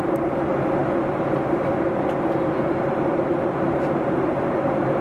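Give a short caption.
Steady cabin noise inside a Boeing 737-800 in flight: an even rush of air with a steady hum from its CFM56-7B turbofan engines.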